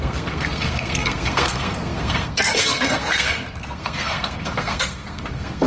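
Tea poured from a steel teapot into a glass, then the clink and clatter of glass, plates and cutlery on a breakfast tray as it is set and picked up. There is a louder clatter about halfway through and two sharp knocks near the end.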